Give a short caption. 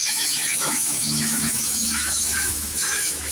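Water spraying or running in a workshop, a steady hiss over a low machine hum that swells and fades, with a few scattered knocks.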